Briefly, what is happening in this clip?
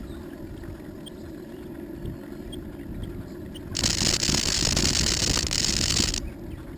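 Wind buffeting the microphone of a camera on a moving bicycle, a steady low rumble.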